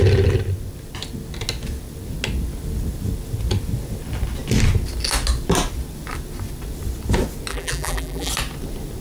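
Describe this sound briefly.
Small Lego electric motor spinning a wheel on an axle held in 3D-printed Lego bearing parts.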